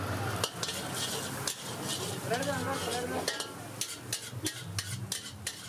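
Metal ladle scraping and clanking against a wok while veg fried rice is stirred and tossed over a gas flame, the rice sizzling as it fries. The strikes come fast and irregular over a steady sizzle.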